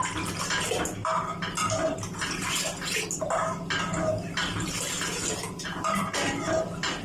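A metal spoon working in a bowl of warm milk: liquid sloshing, dripping and plopping, with light clicks of the spoon against the bowl, scattered irregularly.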